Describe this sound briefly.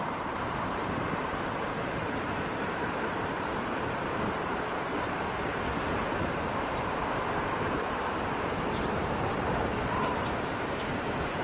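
KiHa 11 series diesel railcar approaching on the line.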